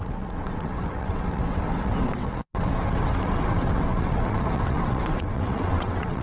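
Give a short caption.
Engine and road noise heard inside a moving road vehicle, a steady low hum over tyre and wind noise.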